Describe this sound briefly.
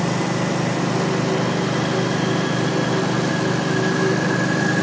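Hot-water pressure washer running steadily: a constant engine drone under the hiss of high-pressure jets from a rotary surface cleaner spinning over concrete.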